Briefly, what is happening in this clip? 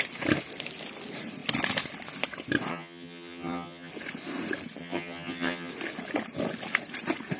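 Pigs grunting at irregular intervals, with scattered short clicks and knocks.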